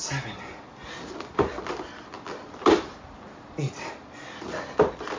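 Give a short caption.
Hands and feet landing on foam floor mats during burpees: about six knocks at uneven intervals.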